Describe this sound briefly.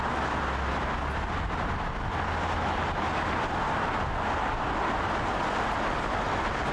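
Airbus A350's Rolls-Royce Trent XWB jet engines running as the airliner taxis onto the runway.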